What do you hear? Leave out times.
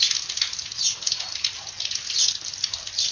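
Fabric rustling and crinkling as hands smooth, fold and measure a sheet of cloth, making a continuous run of fine, rapid crackles.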